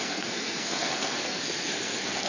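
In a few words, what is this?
stream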